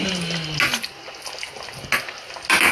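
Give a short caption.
Pot of maeuntang, Korean spicy fish stew, simmering with a faint steady bubbling crackle.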